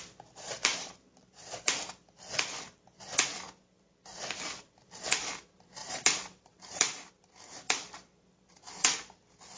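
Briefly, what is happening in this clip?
Kitchen knife slicing raw bitter melon very thin on a plastic cutting board.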